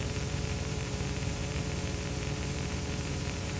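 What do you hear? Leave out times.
Steady hiss with a low electrical hum and several faint steady tones, unchanging throughout: the noise floor of a silent home-movie film transfer, with no other sound.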